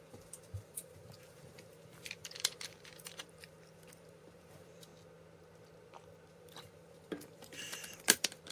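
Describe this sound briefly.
Eating sounds close to the microphone: soft chewing with scattered small clicks and taps, over a steady low hum.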